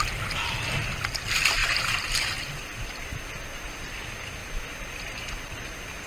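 Water splashing in and around a landing net as a caught fish is handled in the river, over the steady rush of flowing current. The splashing is loudest near the start and again about one and a half seconds in, then settles to the even sound of the water.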